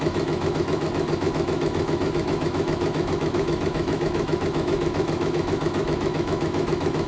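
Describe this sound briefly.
CNY computerized embroidery machine stitching out a design, a steady fast needle rhythm over the running motor, with no pause.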